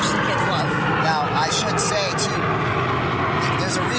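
Steady low hum of an idling truck engine under a person talking.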